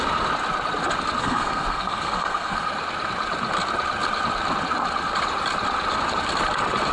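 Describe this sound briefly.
Motorcycle riding slowly along a railway track bed, its engine running with a steady mechanical rattle and scattered short knocks as it bumps over the ballast and sleepers.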